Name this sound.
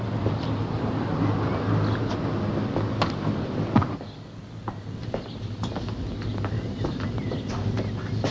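car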